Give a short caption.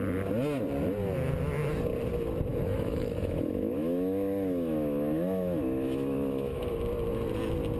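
Yamaha YZ125's single-cylinder two-stroke engine, heard on board, revving up and dropping back over and over as the bike accelerates, shifts and slows, its pitch sweeping up and down repeatedly.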